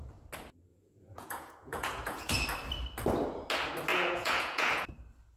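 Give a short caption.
Table tennis rally: the ball clicking off rackets and table in quick succession.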